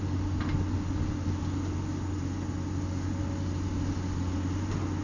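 Komatsu PC200 excavator's diesel engine running steadily with a constant hum while the excavator drags its bucket through soil.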